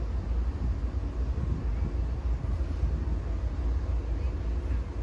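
Diesel freight locomotives rumbling steadily as a freight train approaches.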